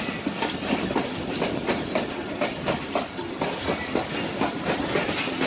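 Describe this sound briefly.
Allama Iqbal Express passenger coach running along the track, heard from an open coach window: wheels clacking over rail joints again and again over a steady rumble.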